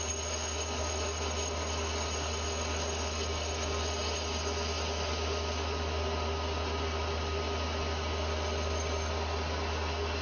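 Small metal-turning lathe running steadily while its tool takes a turning cut along a small metal shaft. A faint high whine drops out near the end.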